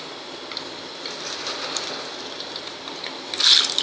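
Hot oil crackling lightly in a steel kadhai, then a loud burst of sizzling near the end as sago pearls (sabudana) are poured into it for frying.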